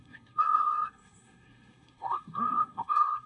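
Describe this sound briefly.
A man whistling to call puppies to him: quick runs of short whistled notes at one steady pitch, with one longer note.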